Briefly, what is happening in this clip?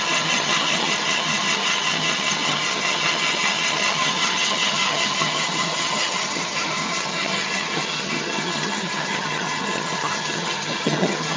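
Homemade auger fish feeder running.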